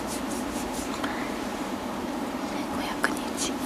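A cotton pad faintly rubbed and patted against the skin of the face, pressing in skincare lotion. Soft scratchy brushes come in a quick run at the start and twice more about three seconds in, over a steady low hum.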